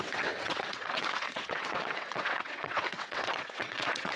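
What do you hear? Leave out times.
Footsteps of trail runners on a rocky dirt path, a quick irregular run of crunching steps and taps from trekking poles striking the ground.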